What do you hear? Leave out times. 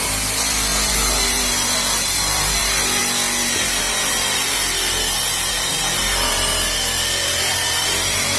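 Handheld electric car polisher running on the paintwork.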